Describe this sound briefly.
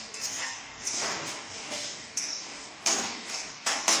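Small metal clicks, clinks and knocks as a diesel injector and its high-pressure fuel line fittings are handled on a common rail test bench, with scraping and rustling between them.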